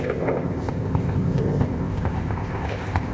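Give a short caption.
A Renascence Bulldogge gnawing and crunching on a whitetail deer foreleg, with scattered sharp clicks of teeth on bone and hoof. A steady low hum runs underneath.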